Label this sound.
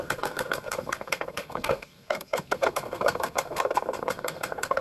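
screwdriver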